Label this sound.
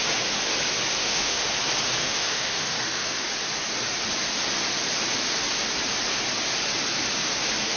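water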